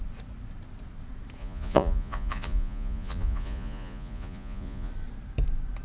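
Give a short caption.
Small metal clicks and scrapes of a pocket screwdriver prying at the spring-locking tabs inside the handle of an Ingersoll-Rand 2131 air impact wrench, working to release the throttle valve assembly. Scattered single clicks.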